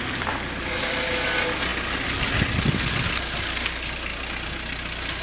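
An engine idling steadily, a low even hum under a broad hiss.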